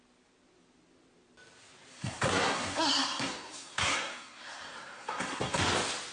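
Heavy thumps of bodies landing, three in all about a second and a half apart, each dying away over about half a second. A short rising rush of noise leads into the first.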